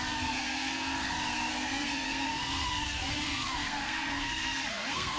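Geprc 5 FPV quadcopter's brushless motors and propellers whining in flight. The pitch dips and climbs back sharply about four and a half seconds in as the motor speed changes.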